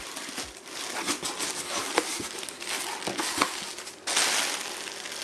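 Plastic bags of box insulation crinkling and rustling as they are pulled and shifted inside a cardboard shipping box, with small knocks against the cardboard. A louder, denser crinkle comes about four seconds in and lasts about a second.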